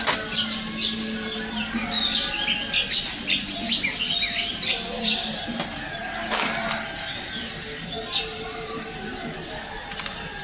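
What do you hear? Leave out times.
Several small birds chirping and calling, a busy mix of short high notes.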